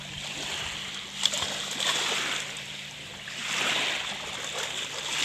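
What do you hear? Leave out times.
Lake water lapping and splashing in the shallows as dogs wade and swim through it, with wind on the microphone.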